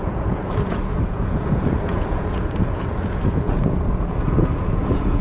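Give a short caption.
Road and traffic noise with wind rumbling on the microphone, heard from a moving e-bike on a busy street.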